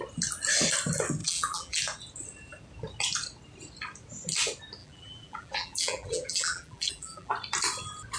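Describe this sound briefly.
Close-up eating sounds: chewing rice and mutton curry with many irregular wet smacks and clicks of the mouth, along with squishing as fingers mix rice with gravy on the plate.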